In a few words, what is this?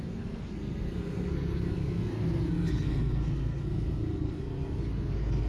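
vehicle engine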